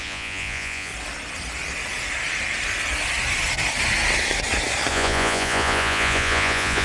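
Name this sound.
rain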